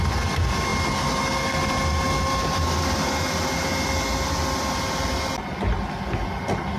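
Neato Botvac D80 robot vacuum running with a steady whine over a rushing noise. About five and a half seconds in, the sound drops abruptly to a quieter running, with a few light knocks.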